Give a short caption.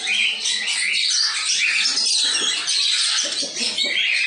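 House sparrows, a mated pair at their nest, chirping in quick runs of short notes without a break.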